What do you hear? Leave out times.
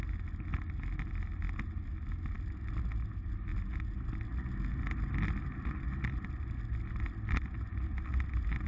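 Polaris RZR side-by-side's engine running steadily as it drives along a dirt track, a low, even drone with no shifts or revs.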